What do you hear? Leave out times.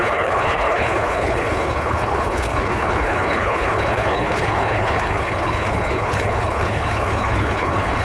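Boeing 747-400F freighter's four jet engines running at taxi power: a steady rumble and hiss with a thin high whine.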